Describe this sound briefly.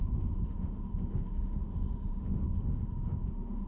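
A boat motor running steadily at trolling speed, a continuous hum.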